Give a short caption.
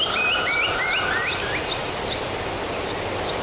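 Birds calling over a steady background hiss.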